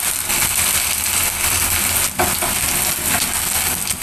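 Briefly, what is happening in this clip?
Sun-dried rice pitha sizzling steadily as they deep-fry in hot oil in a wok, with scattered sharp clicks as a metal slotted spoon turns them against the pan.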